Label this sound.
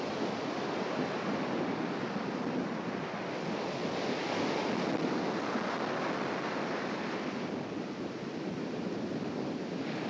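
ocean waves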